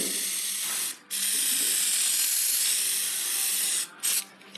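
Paint being sprayed onto a metal fender: a steady hiss that breaks off for a moment about a second in, resumes until about four seconds in, then one short final burst. A faint steady hum runs underneath.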